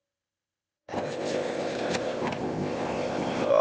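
Water running steadily into a home-made hot tank and churning up foam in the Purple Power degreaser solution, a rushing sound that starts abruptly about a second in.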